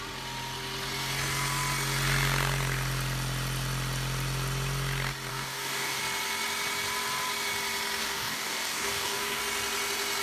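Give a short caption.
Toyota 2AZ-FE 2.4-litre four-cylinder engine running at idle, heard from the open engine bay.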